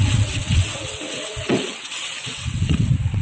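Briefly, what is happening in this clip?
A hand in a plastic-bag glove squeezing and kneading sliced onions and chillies with salt in a plastic basin: plastic crinkling and wet squelching, the salt-kneading step of mixing the vegetables.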